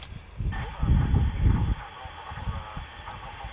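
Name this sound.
wind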